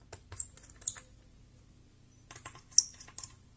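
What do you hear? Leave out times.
Small screwdriver tightening screws on the back of an Asus GTX 750 Ti graphics card: irregular light clicks and ticks of the tool and the card being handled.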